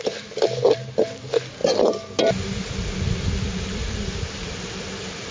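A ladle knocking and scraping in a pan about ten times as onions with mustard seeds and red chillies fry in groundnut oil, the pan ringing with each stroke. A bit under two and a half seconds in, the stirring stops and a steady sizzle of the frying tempering carries on.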